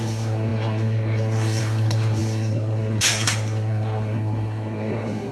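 A steady low drone, with a short rustle of fabric a little past halfway as flag prints are pushed into a carry bag.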